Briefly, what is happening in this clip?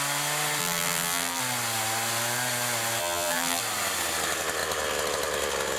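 Partner two-stroke chainsaw running at high revs while cutting slots down into an upright log, its pitch dipping briefly several times.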